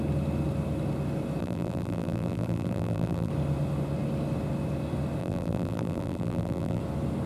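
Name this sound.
machinery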